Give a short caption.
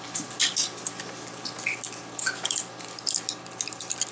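Light scattered clicks, taps and soft rustles of communion bread, plates and small cups being handled on a table.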